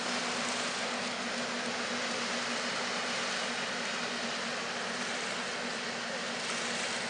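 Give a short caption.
Rushing churn of water from the Elbe Princesse's two stern paddle wheels, with a steady low drone from the ship's machinery underneath.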